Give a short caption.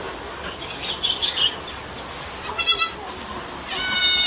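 Newborn goat kid bleating.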